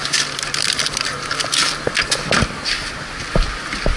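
Plastic bag crinkling and rustling as gloved hands work inside a plastic cooler. There is one loud knock about halfway through, then a few low thuds near the end.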